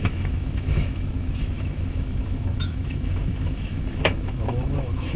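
Interior of a stationary passenger train carriage: a steady low hum with scattered light clinks and clicks, and one sharper click about four seconds in.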